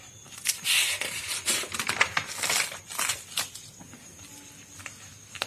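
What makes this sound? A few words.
paper page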